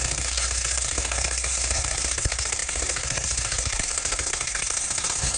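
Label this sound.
impact wrench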